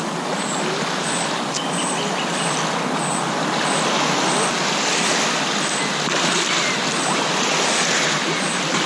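Small waves lapping on a sandy lake shore, a steady wash of water, with a sharp knock about six seconds in and a fainter one near the end.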